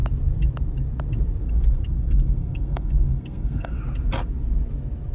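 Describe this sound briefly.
Car ride, heard from inside the cabin: a steady low engine and road rumble, with a few faint clicks.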